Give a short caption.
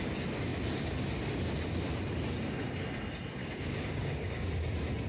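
New York City subway train on the elevated BMT Jamaica Line running through the station, a loud steady rumble with wheels clattering over the rail joints.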